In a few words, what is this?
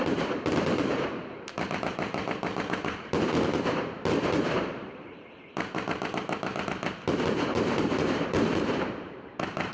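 fireworks cake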